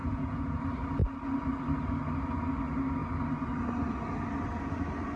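Steady hum of a Cabela's pellet smoker's fan running while the smoker holds its cooking temperature. A single sharp thump comes about one and a half seconds in.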